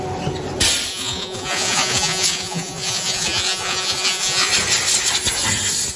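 Slipper moulding machine at work: a sharp clack about half a second in, then a steady hiss with light rattling and ticking that drops off near the end.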